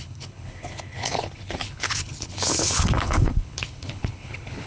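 An LP record jacket being handled: rustling and scraping of the cardboard sleeve and plastic cover, with a hissing slide about two and a half seconds in and a few low bumps just after.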